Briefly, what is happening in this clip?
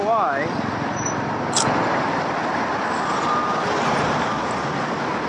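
City street traffic, with motor scooters passing close by.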